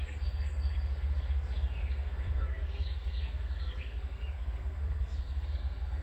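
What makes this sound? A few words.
train horn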